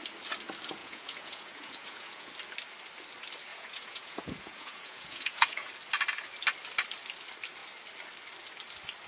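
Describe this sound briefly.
A faint steady hiss with scattered light clicks and taps as sugar is added to a glass bowl of crushed peanuts.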